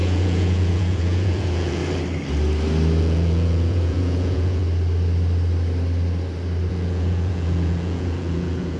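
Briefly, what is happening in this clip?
Diesel railcar train pulling out.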